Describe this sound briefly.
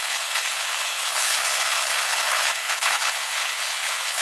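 Steady radio static, a thin hiss with crackle.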